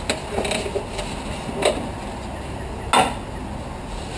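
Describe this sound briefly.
Scattered light clicks and knocks of gloved hands handling parts in a car's engine bay, working at the plastic engine cover.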